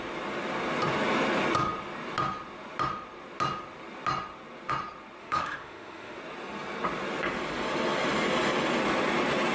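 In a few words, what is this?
hammer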